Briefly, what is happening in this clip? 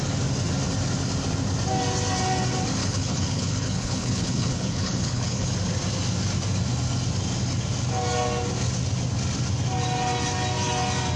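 BNSF diesel locomotive horn sounding four blasts, a chord of several notes.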